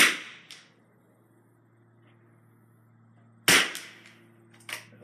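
Two .22 LR rifle shots about three and a half seconds apart, each a sharp crack with a short ringing tail. A few quieter knocks follow near the end.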